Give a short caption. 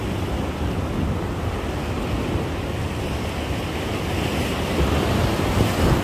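Wind rushing over the microphone, with waves washing against a breakwater; a fairly even, noisy rush that swells a little late on.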